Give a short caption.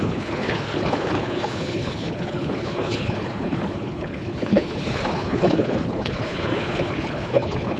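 Jet ski engine running.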